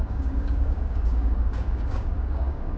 Neon light from the café des artistes, it was a bit too high so microphones arent as close as I wanted them to be, I will go back there with a boom pole.
PCM-M10, internal microphones.
Saint-Gilles, Belgium, 25 January 2012